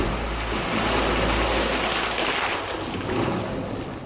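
Water spouting up from a spring in a rocky hollow and splashing back into the pool: a rushing, splashing hiss with a brief surge about halfway through, fading toward the end.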